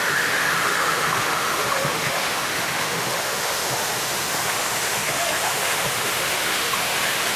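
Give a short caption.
Water of the Residenz Fountain (Residenzbrunnen) splashing down into its stone basin: a steady rushing hiss.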